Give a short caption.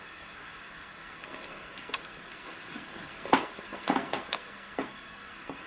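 Cat playing with a tinsel ball toy on a bare wooden floor beside banister spindles: a few short, light knocks and clatters at irregular moments.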